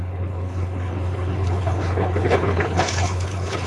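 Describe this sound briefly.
Komatsu hydraulic excavator's diesel engine running steadily under load as it digs soil and loads a dump truck. Several short clanks and rattles come from the bucket and from soil dropping into the steel truck bed.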